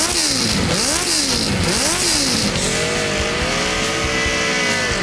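Sport motorcycle engine revved three times in quick blips, each rising and falling in pitch, then held at higher revs for a couple of seconds before falling away near the end.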